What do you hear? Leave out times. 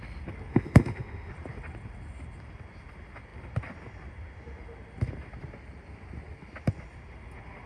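A football kicked again and again on an artificial-turf pitch.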